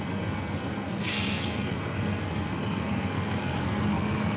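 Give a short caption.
Freight train rolling past, with a steady rumble of cars on the rails.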